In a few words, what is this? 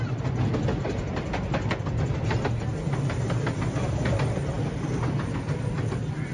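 steam train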